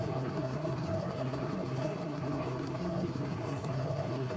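Myford Super 7 lathe running at a steady speed: a steady machine hum with one clear constant whining tone.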